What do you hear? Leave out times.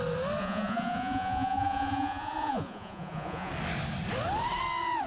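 iFlight Nazgul5 5-inch FPV quadcopter's motors and propellers whining, recorded on the onboard camera.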